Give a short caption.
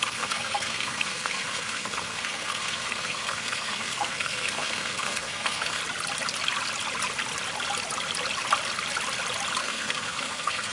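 Steady trickle of running water, an even rushing with fine crackle throughout.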